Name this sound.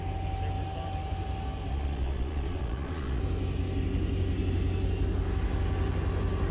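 car engine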